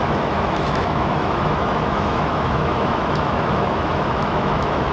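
Steady rushing background noise, like a fan or air conditioner running, with a few faint light clicks from small plastic drill bags and jars being handled on the table.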